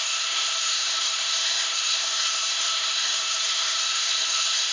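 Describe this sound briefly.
Arbortech Mini Pro power carver running with a steady high-pitched whine, its spinning cutter dipping into the wood to carve rows of scallop texture.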